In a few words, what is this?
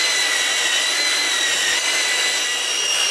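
power sander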